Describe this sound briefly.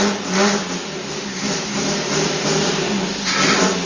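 Saab V4 engine running on starting fluid sprayed into its carburettor, with a quick, uneven pulsing.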